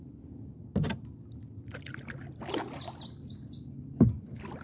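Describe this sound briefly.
Kayak being paddled on a calm river.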